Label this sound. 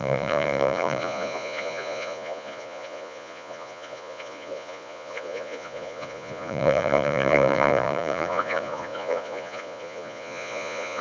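scuba regulator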